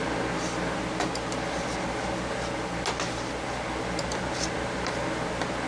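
A few scattered clicks of a computer mouse, the loudest a quick pair about two and a half seconds in, over a steady background hiss.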